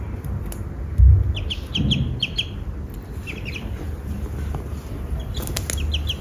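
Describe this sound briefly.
Ducklings peeping in short runs of quick high chirps with pauses between. A single dull thump.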